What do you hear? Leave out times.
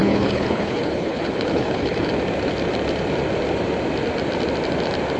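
Buell 1125R motorcycle riding at speed: steady wind and road rush over the bike-mounted camera with the V-twin engine running underneath.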